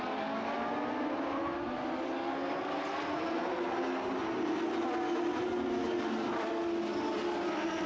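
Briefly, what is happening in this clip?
Autocross race cars at full throttle: loud engines revving up and falling back repeatedly through gear changes, several heard together.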